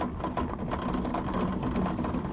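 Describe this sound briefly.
Wheels and frame of a husky team's training rig rattling and crunching steadily as it rolls over a gravel track.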